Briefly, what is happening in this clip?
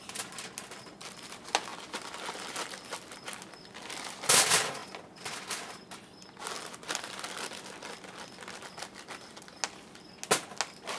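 Wood fire crackling in the firebox of a wood-fired pottery kiln: a steady hiss with irregular snaps, and a few louder pops.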